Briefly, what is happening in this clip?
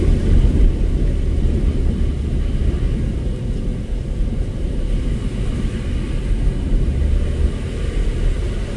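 A car being driven along a snow-covered mountain road, its engine and tyres giving a steady low rumble.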